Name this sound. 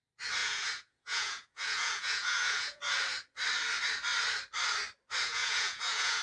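crow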